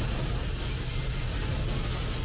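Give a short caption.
Air spray gun hissing steadily as it sprays paint onto a car body panel, over the low rumble of the spray booth's ventilation.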